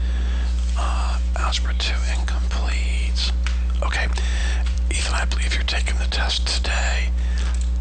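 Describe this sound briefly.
Scattered soft clicks and short rustles from a computer mouse and pen tool being worked at a desk, over a steady low electrical hum.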